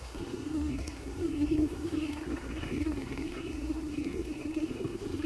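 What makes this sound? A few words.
turkey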